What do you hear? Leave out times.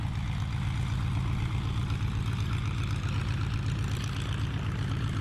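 Boeing Stearman biplane's radial engine and propeller running steadily as the aircraft taxis, with a fast, even pulsing.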